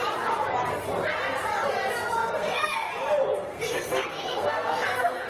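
Overlapping chatter of several people, children's voices among them, with a high voice rising sharply about two and a half seconds in.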